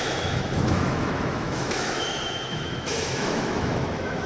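Squash court ambience between rallies: a steady hiss of room noise with a few dull thuds, and two short high tones, about half a second and two seconds in.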